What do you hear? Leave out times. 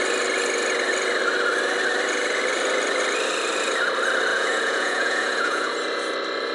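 Electric motor and gear drive of an RC scale Land Rover Defender 90 truck whining as it drives through mud and water, the pitch wavering up and down with the throttle.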